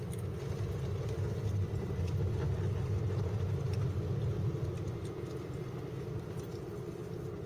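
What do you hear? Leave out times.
Car driving, heard from inside the cabin as it turns around.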